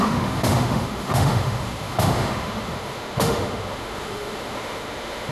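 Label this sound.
thud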